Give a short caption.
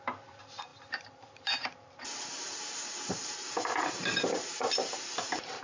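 Small metal parts of a milling machine head being handled during disassembly: scattered clinks, clicks and knocks.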